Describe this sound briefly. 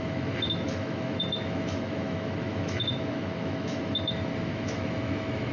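Stäubli Puma 200 robot arm moving through its joints: its drives give a steady hum over a low rumble. About eight short, high clicks come at uneven intervals as it moves.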